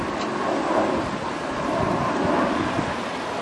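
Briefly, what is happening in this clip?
Wind buffeting the microphone.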